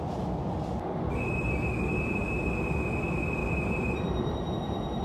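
Conductor's whistle blown in one long steady note of about three seconds, over the low hum of a Dutch double-deck electric train standing at a platform: the departure signal, given as the doors close. A higher steady tone starts as the whistle ends.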